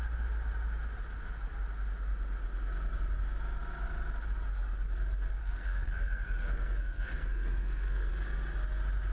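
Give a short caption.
Go-kart engine heard from onboard, its pitch rising and falling as the kart accelerates out of corners and slows into them through the lap, over a steady low rumble.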